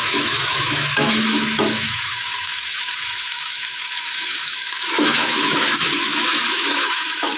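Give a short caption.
Sliced onions and garlic-ginger paste sizzling in hot oil in a pressure-cooker pot while a spatula stirs them, with a few sharp clicks along the way. This is the bhunai stage, frying to cook off the raw smell of the garlic-ginger paste.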